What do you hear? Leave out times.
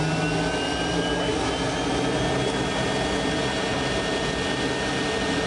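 An AH-64D Apache's auxiliary power unit, a small gas turbine, starting up.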